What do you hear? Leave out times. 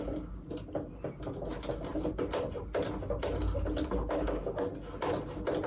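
Small clicks, taps and rustles of hands fitting the tail wheel assembly onto a large model airplane's tail and rudder, scattered irregularly.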